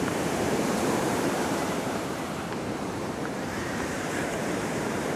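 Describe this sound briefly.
Ocean waves breaking and washing up a sandy beach: a steady rush of surf.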